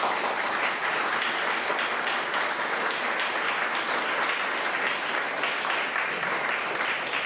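Audience applause that breaks out at once and stays steady for about eight seconds, then dies away.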